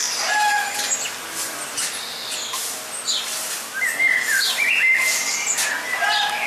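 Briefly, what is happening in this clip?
Songbirds singing, repeated short chirping phrases from several birds. A few short knocks or rustles cut in.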